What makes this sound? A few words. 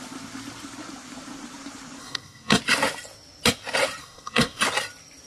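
impacts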